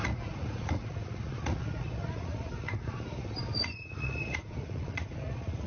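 A wooden mallet striking the back of a long knife, driving the blade through a flathead grey mullet on a wooden chopping stump to cut it into steaks. About eight sharp knocks come at uneven intervals, each under a second or so apart.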